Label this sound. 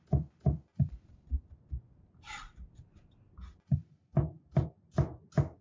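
knife chopping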